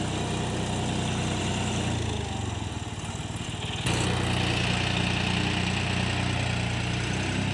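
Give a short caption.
John Deere 5075E tractor's diesel engine running at a steady speed.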